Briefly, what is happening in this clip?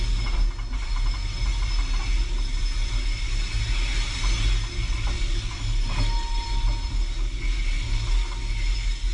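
Diesel-electric locomotive 801 running along the track, heard close from its front end.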